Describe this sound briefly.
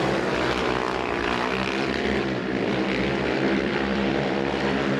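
Four speedway quads racing round a dirt oval. Their engines run hard together, and the pitch wavers up and down throughout as the riders throttle through the bends and along the straights.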